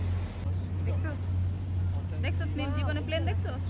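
Passenger boat's engine running with a steady low hum, with voices talking over it.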